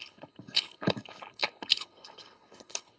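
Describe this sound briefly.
Close-miked eating with the hand: wet chewing, lip smacking and crunching, fingers working rice and chicken curry on a plate, with scattered sharp clicks and a couple of louder knocks.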